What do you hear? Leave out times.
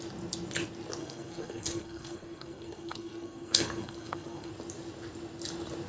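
Close-up wet eating sounds of rice and chicken curry eaten by hand.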